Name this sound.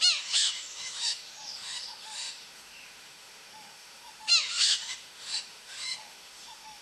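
parrot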